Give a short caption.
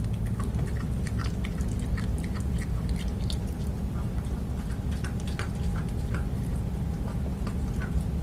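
A miniature schnauzer puppy chewing on a raw chicken drumstick, its teeth on the bone and meat making many small, faint clicks.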